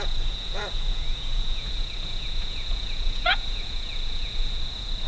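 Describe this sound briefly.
Wild turkey yelping: scattered single yelps.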